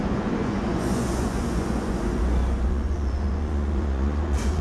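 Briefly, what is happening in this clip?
Metrolink bilevel passenger coaches rolling past close by: a steady rumble of wheels on rail.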